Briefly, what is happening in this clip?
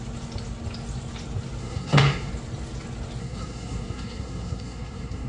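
Butter sizzling steadily in frying pans where a split lobster tail and an ear of corn are cooking.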